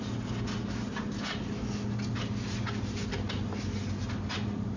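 Light wooden clicks and rubbing as a pine panel is dry-fitted into the dresser's back frame by hand, over a steady low hum.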